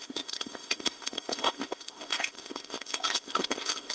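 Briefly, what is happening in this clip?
Hand bottling of cider: glass bottles knocking and clinking together, and a red twin-lever crown capper clacking as it crimps caps onto glass bottles. The knocks and clinks are scattered, two of them much louder, and grow into a quick run of small clicks.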